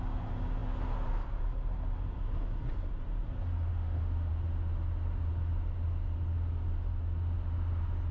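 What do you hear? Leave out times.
MaxxForce DT inline-six diesel of an IC CE school bus running steadily at highway cruising speed, heard inside the cab as a strong low drone over tyre and road noise.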